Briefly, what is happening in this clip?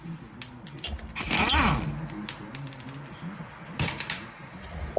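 Air impact wrench fired in two short bursts, driving bolts into the threaded holes of a rusted brake rotor's hat to jack the seized rotor off the hub. A sharp metallic click follows.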